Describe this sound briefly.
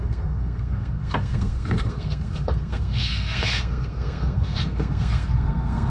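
Scattered clicks and rustles of hoses and fittings being handled in a car's engine bay, over a steady low hum.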